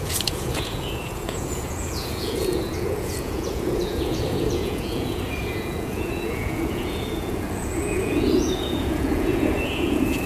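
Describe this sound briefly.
Steady outdoor background noise with scattered short bird chirps.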